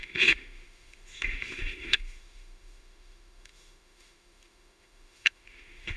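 Sled runners and boots scraping and crunching over packed snow, with two louder bursts about a half and one and a half seconds in and a sharp click near the end.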